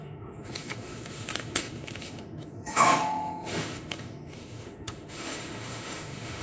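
Paper rustling and crinkling in irregular bursts as a printed receipt and paper packaging are handled and unfolded, with a louder crackle about two and a half seconds in.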